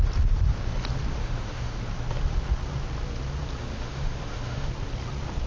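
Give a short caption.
Wind buffeting the microphone.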